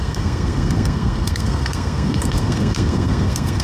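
Bonfire of upright sticks burning, crackling with irregular sharp pops, over a steady low rumble of wind on the microphone.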